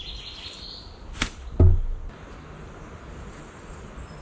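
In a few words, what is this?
knocking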